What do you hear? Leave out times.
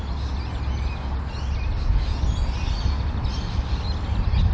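Diesel locomotives running light engine, led by T class T363, approach with a steady low engine drone.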